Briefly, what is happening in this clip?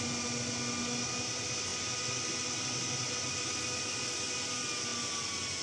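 Stainless-steel vacuum emulsifier homogenizer mixer running, its motors giving a steady high whine over a loud hiss as liquid churns and splashes in the vessel.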